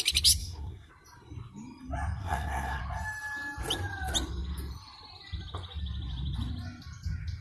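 Caged flamboyan songbird calling: a harsh, rapid rattle right at the start, then a drawn-out call about one and a half seconds in and a fast high trill around the middle, over a low steady rumble.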